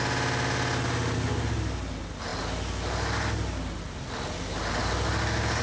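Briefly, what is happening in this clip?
Isuzu Giga truck's diesel engine idling.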